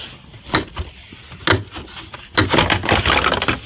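Sharp knocks and clatter from handling: a single knock under a second in, another about a second later, then a quick run of knocks and rattles near the end.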